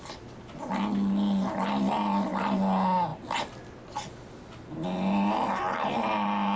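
Small dog growling over its bowl of ice cream in two long, steady growls, the sound of a dog guarding its food.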